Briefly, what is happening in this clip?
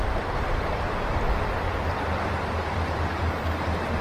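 Ishikari River water flowing steadily, an even rushing noise.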